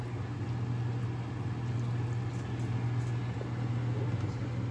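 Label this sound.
motor hum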